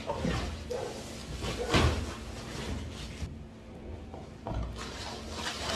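Rustling and crinkling of a foam packing sheet being pulled off a subwoofer during unboxing, with a few light knocks of handling. The rustle grows loudest over the last two seconds.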